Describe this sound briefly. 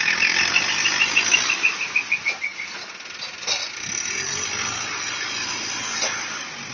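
Backhoe loader's diesel engine running under load, its pitch rising and falling as the front bucket scoops soil and lifts it to tip into a tipper truck.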